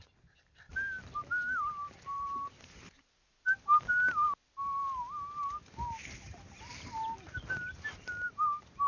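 A person whistling a simple tune in short, repeating phrases of rising and falling notes, with brief pauses between the phrases.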